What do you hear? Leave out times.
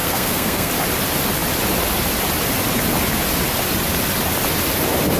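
Heavy rain falling steadily, with several low rumbles of thunder.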